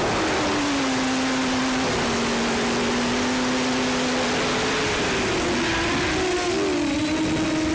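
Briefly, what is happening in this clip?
FPV quadcopter's four Racerstar BR2507S brushless motors driving 7-inch three-blade props, heard from on board the craft: a loud buzzing whine of several close tones that sags and rises with throttle over a steady rush of air.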